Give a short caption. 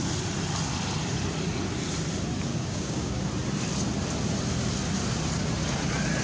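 Steady outdoor background noise.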